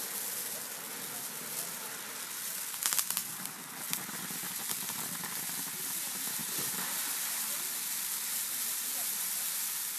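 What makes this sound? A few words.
firework fountain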